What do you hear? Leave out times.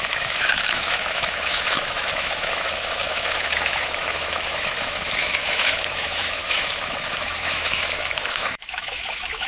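A pot of stew boiling hard over a wood fire: a steady bubbling hiss with scattered sharp pops.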